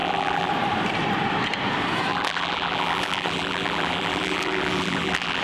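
Ice hockey play in an indoor rink: a steady wash of arena noise with several sharp clacks of sticks on the puck and ice.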